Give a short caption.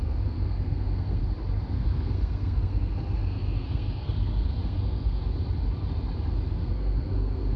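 Steady road and engine noise heard inside a vehicle's cabin at motorway speed, mostly a low tyre-and-engine rumble.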